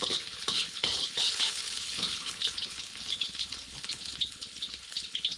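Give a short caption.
Metal spatula scraping and tapping round a large iron wok as sliced onions fry in oil, with an uneven sizzle.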